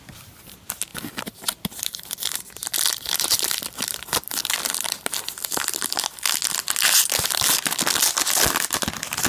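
Wrapper of a Garbage Pail Kids Chrome trading-card pack being torn open and crinkled by hand: a run of crackling tears and rustles that starts about half a second in, grows louder in the second half and stops just before the end.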